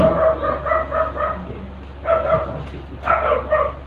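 A dog barking in three quick runs, each several short barks in a row.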